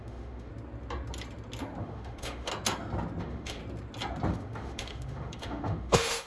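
A steel U-joint on a Jeep Cherokee XJ front axle shaft is being forced out of its yoke in a shop press. Under load it gives a series of sharp cracks and pops at uneven intervals. The loudest bang comes about five and a half seconds in, as the bearing cap lets go all at once, with a few more pops right after.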